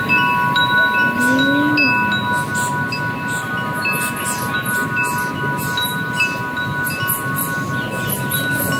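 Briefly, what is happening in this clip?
Wind chime ringing in the breeze: several tones ring on and overlap while new, higher notes keep being struck.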